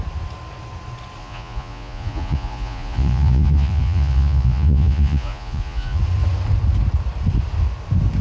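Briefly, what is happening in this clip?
Wind buffeting the microphone in gusts, as a low rumble that rises and falls.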